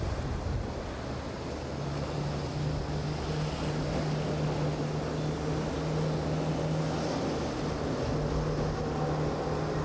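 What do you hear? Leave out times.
Waves churning and breaking around a boat's hull in rough inlet water, with wind buffeting the microphone.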